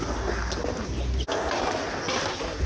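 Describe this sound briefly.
Skateboards on smooth concrete.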